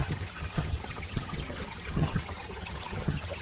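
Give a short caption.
A stream trickling steadily.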